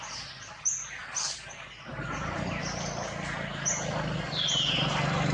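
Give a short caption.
Birds chirping.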